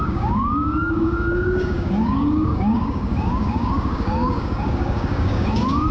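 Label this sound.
siren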